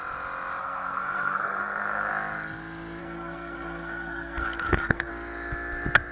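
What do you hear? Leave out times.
Small motorboat's engine running at speed.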